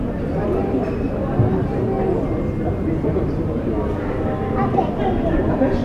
Rue Ducis, Chambéry, France - Place du Théâtre
Place du Théâtre Charles Dullin . Ceux qui viennent s'assoir pour boire un pot en terrasse et ceux qui viennent boire l'eau à la fontaine publique.